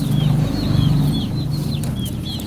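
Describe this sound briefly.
A flock of baby chicks peeping non-stop, a dense stream of short, high, falling chirps.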